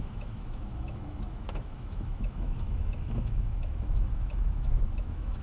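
Car's turn signal clicking steadily, about two to three clicks a second, over the low rumble of road and engine noise in the cabin.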